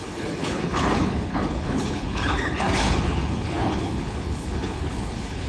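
Freight cars of a long CSX train rolling past: a steady low rumble of steel wheels on rail, with several sharper metallic noises about a half to three and a half seconds in.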